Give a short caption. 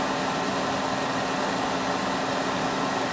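Small benchtop solder fume extractor fan running steadily: an even rushing hiss with a constant low hum that does not change.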